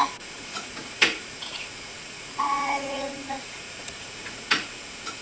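A baby vocalizing: one held, steady-pitched "ah" about two and a half seconds in, with a brief sound just before it at the start. Between the vocal sounds come a few sharp knocks, the loudest just over half a second in and near the end.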